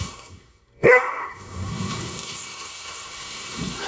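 A dog barks once, loud and sharp, about a second in, and the bark dies away within half a second.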